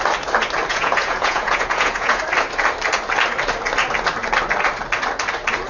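A small crowd clapping steadily, many hands at once.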